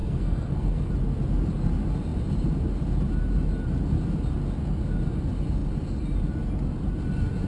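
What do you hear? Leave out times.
Car driving along a highway: steady tyre and engine noise, a low, even rumble.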